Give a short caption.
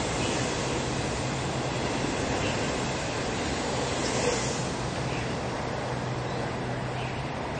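A train of 25T passenger coaches rolling past and away, a steady rushing wheel-on-rail noise with a low hum underneath.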